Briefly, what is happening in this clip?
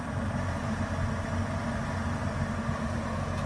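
Yamaha HPDI V6 two-stroke outboard running steadily at about 1300 rpm with its cowling off.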